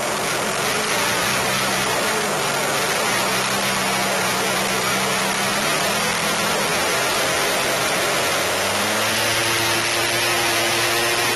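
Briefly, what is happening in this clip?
Jamara Decathlon RC model airplane's motor and propeller heard from an onboard camera, very loud with heavy wind rush.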